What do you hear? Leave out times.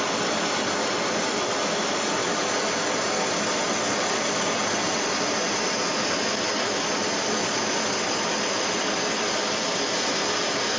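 Blowtorch flame burning steadily with a loud, even rushing hiss.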